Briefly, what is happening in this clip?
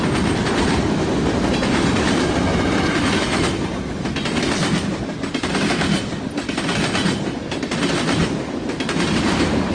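Freight cars rolling past close by: a steady rumble, with the wheels clacking over the track again and again.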